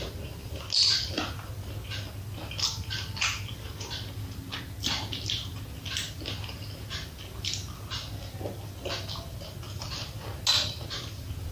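A person chewing soft steamed vegetable momos: a string of short mouth clicks and smacks, with two louder, sharper ones about half a second in and near the end.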